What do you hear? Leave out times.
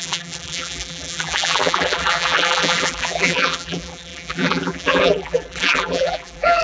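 Seven-week-old Phu Quoc dog puppies rustling through dry leaf litter and wading in shallow muddy water.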